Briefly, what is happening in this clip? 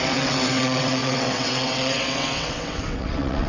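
Several two-stroke minimoto (pocket bike) racing engines, their pitch falling and climbing over and over as the bikes brake for corners and accelerate out.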